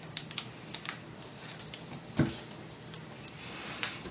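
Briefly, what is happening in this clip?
Light, irregular clicks and taps of a laptop LCD panel and its display cable being handled against the plastic display lid.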